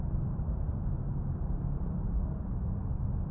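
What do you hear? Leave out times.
Steady low outdoor rumble.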